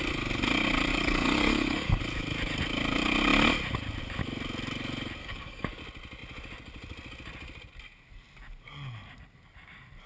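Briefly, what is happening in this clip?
KTM enduro motorcycle engine running hard on a dirt trail.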